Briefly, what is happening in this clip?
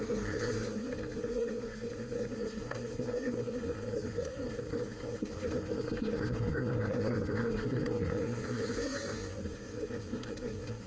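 Scuba diver breathing through a regulator underwater.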